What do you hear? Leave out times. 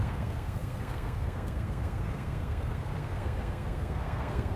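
Deep continuous rumble of an erupting volcanic vent.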